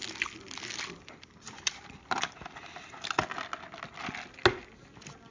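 Paper food packaging crinkling and rustling in irregular short crackles, with one sharp click a little before the end.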